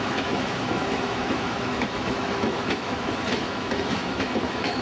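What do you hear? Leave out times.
Passenger coaches of an express train rolling past at speed, with a steady rumble of wheels on rail and repeated sharp clickety-clack clicks as the wheels cross rail joints.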